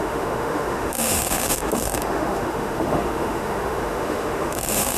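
Shimano Tyrnos 30 lever-drag baitcasting reel ratcheting in two bursts, each about a second long, one about a second in and one near the end, as a hooked jaú catfish pulls against the line.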